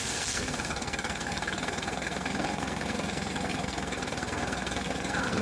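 Tractor engine idling faintly with a steady, even pulse.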